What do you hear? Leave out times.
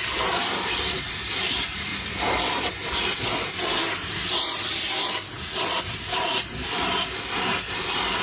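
Numatic Henry cylinder vacuum cleaner running, its crevice nozzle worked over fabric seat upholstery: a steady rush of sucked air that swells and dips repeatedly as the nozzle presses onto and lifts off the cloth.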